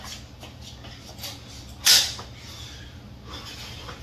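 A single sharp knock about two seconds in, as a person drops from standing into a push-up plank on a pair of hex dumbbells. Faint, soft breathing sounds come before and after it.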